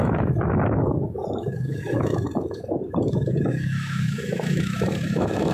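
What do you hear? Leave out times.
Engine and road noise of the vehicle carrying the camera as it drives along a street.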